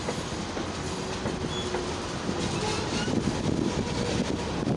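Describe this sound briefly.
Freight train's covered hopper cars rolling past: a steady rumble of steel wheels on the rails with clickety-clack over the rail joints.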